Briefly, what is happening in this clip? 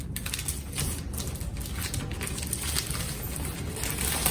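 Plastic crinkling and fabric rustling: a sand-filled pouch made from a plastic rice bag is being pushed into a fabric cat's body, with irregular crackles throughout.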